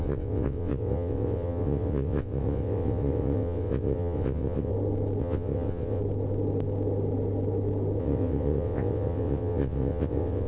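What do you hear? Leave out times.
Aquarium equipment running with a steady, unchanging electrical hum, and a few faint ticks here and there.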